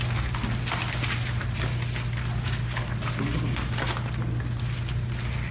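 Pages of a Bible being turned: a string of short paper rustles and light taps over a steady low electrical hum.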